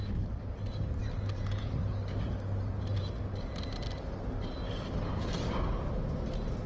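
Axial Ryft RC rock bouncer driving over rough ground, its electric drivetrain running with a steady low hum for the first half and scattered small clicks throughout.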